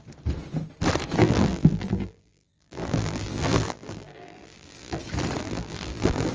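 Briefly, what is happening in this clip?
Plastic wrapping crinkling and cardboard packing rustling as a boxed embroidery machine is unpacked by hand.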